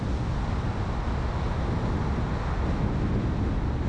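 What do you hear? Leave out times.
A car pulling away and driving on.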